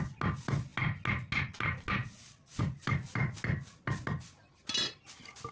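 A hand-held blade chopping into a green wooden stick resting on a wooden plank, carving it to a point: quick, sharp strikes about three a second, with a short pause about halfway through.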